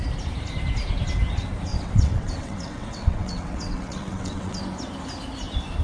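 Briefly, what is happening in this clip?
Tits calling: runs of quick, high, thin repeated notes and short downward chirps, over a low background rumble.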